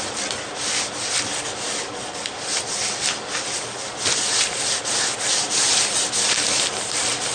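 Cloth rag scrubbing over a textured plastic motorcycle panel with a vinyl-grain pattern, in quick repeated rubbing strokes that grow louder past the middle. The part is being wiped clean of wax and grease before painting.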